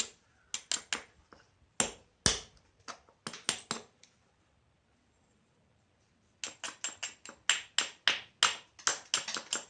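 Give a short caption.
Flintknapping a Georgetown flint biface with a small billet.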